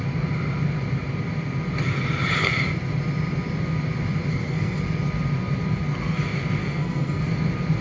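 A train at the trackside: a steady low rumble with faint steady whining tones, and a brief louder hiss about two and a half seconds in.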